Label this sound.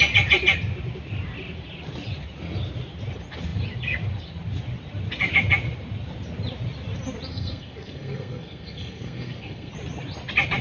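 bird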